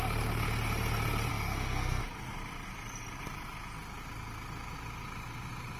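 Tractor diesel engine running loudly, then dropping back abruptly about two and a half seconds in to a quieter idle.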